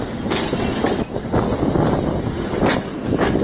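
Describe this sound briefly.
Passenger train running along the track: a steady rumble with the repeated clickety-clack of carriage wheels over rail joints, heard from an open carriage window.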